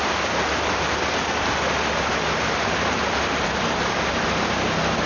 Qingyun Rd., Tucheng Dist., New Taipei City - sound of streams
sound of water streams
Zoom H4n +Rode NT4
Tucheng District, New Taipei City, Taiwan, 16 February 2012